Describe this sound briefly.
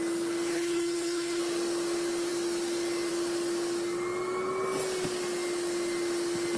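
Vacuum cleaner running steadily with a constant hum and high whine as its hose nozzle is worked over a cat's fur.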